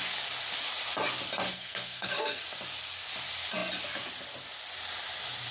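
Steel spatula stirring and scraping softened cabbage in a metal kadai, clicking against the pan several times over a steady sizzle of frying.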